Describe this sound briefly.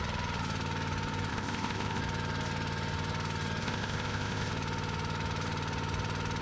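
Kohler 6.5 single-cylinder engine of a 27-ton log splitter running steadily while the hydraulic ram is cycled to bleed air out of the fresh hydraulic fluid.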